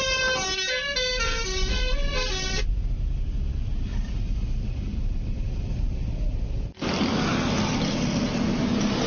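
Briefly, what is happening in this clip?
Steady road and rain noise of a car driving through drizzle on a wet road.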